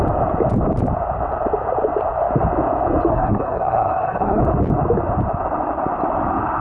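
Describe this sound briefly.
Muffled water noise picked up by a camera held underwater in a swimming pool, with low irregular thuds of movement in the water.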